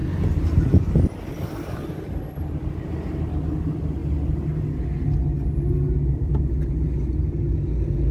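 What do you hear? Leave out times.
Car engine and road noise heard from inside the moving car's cabin, a steady low rumble whose engine note rises and falls as the car speeds up and slows.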